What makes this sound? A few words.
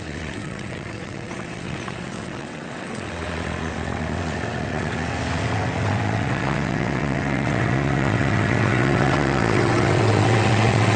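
utility vehicle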